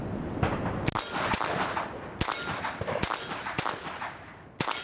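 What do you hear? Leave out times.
Suppressed .22 LR CZ Scorpion carbine firing repeated single shots, each a sharp crack with a ringing metallic tail.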